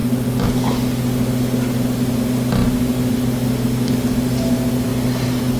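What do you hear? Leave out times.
Steady low electrical hum.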